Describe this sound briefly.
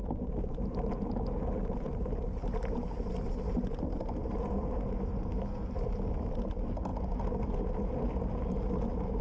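Gravel bike descending a rough gravel road at speed: a loud, steady rumble of its 700x40C Maxxis Rambler tubeless tyres on gravel and the bike rattling, with wind buffeting the microphone.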